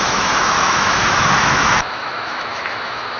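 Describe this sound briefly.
Outdoor evening ambience through trail-camera microphones: mostly steady hiss, with a faint steady high thin tone in the background.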